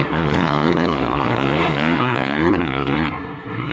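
Motocross bike engines revving hard, their pitch repeatedly rising and falling as the throttle is worked through the corner. The sound drops away briefly near the end.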